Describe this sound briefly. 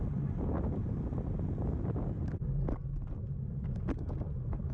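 Wind buffeting the microphone of a body-strapped GoPro on a moving road bicycle: a loud, steady low rumble, with scattered clicks and knocks.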